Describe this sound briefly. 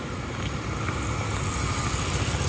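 Road traffic passing.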